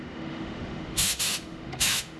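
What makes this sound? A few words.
spray gun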